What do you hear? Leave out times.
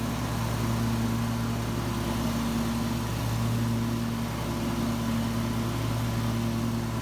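Riding mower's Briggs & Stratton Intek 20 hp V-twin engine running steadily at an even speed while the mower drives, its carburetor freshly cleaned and reinstalled.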